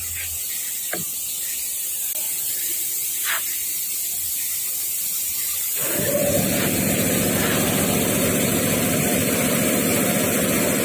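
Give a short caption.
A faint hiss with a few light clicks.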